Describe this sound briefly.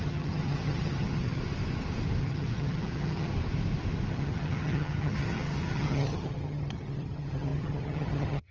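Steady road and tyre noise inside a car cabin driving on a snowy highway.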